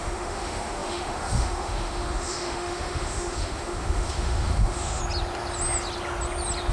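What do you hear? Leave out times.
Small birds chirping outdoors.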